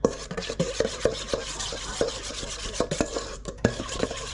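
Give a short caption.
A utensil stirring coleslaw dressing of mayonnaise, vinegar, sugar and seasoning in a bowl: rapid clinks and scrapes against the bowl.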